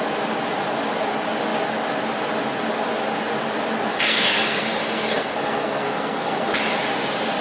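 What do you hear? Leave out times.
Rossi TC205 AC/DC inverter TIG welder's AC arc on aluminium: two brief sputters as it tries to strike.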